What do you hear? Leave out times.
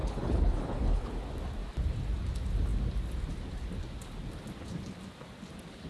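Steady heavy rain in a thunderstorm, with thunder rumbling.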